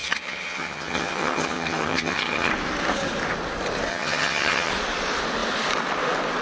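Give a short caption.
Ice hockey skates scraping and carving on the ice.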